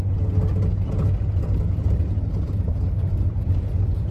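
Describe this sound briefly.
A van driving slowly on a wet gravel road, heard from inside the cab: a steady low engine and road drone.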